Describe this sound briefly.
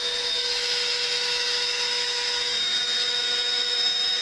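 CNC router spindle running steadily.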